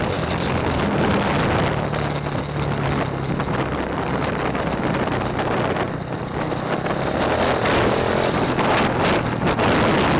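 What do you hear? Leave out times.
Onboard a single-cylinder KTM Duke motorcycle at speed: heavy wind noise on the camera microphone over the engine.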